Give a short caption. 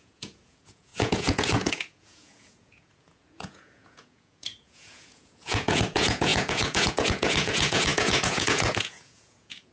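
A deck of Lenormand cards shuffled by hand, a rapid run of card flicks.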